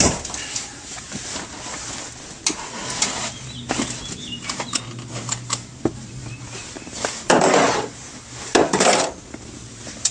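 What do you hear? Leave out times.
2004 Toyota Camry rear seat cushion being pulled free.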